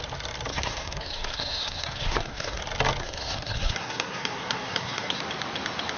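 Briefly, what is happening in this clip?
Monark bicycle being ridden on a road.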